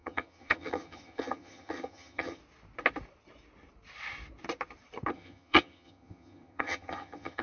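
Long thin wooden rolling pin rolling out flatbread dough on a round wooden board: irregular wooden knocks and clacks, about two a second, as the pin is rolled and set down, with a stretch of rubbing as it rolls across the dough. One sharper knock about five and a half seconds in.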